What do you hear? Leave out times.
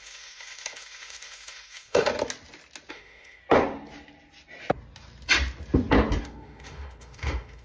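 Screwdriver scraping and prying at the shattered silicon carbide ceramic tiles of a shot armor plate, with ceramic grit grinding.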